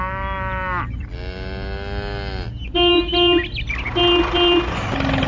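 Two long mooing calls like a cow's, each about a second and slightly arching in pitch, followed by two pairs of short, steady-pitched beeps.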